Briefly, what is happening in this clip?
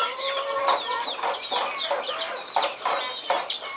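Chickens clucking with a busy, continuous chatter of short, high chirps.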